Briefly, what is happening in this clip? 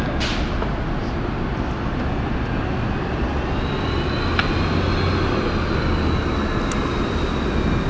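Downtown street traffic.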